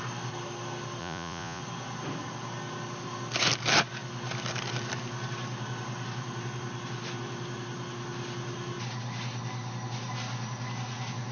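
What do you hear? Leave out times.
Gloved hands laying processed cheese slices onto a stainless-steel tray of steamed rice cake, with soft handling rustles and a few brief louder scuffs.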